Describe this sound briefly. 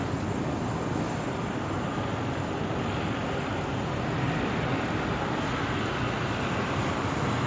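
Steady rushing roar of a gas brazing torch flame heating a copper air-conditioner refrigerant pipe to solder a leak, with strong wind on the microphone.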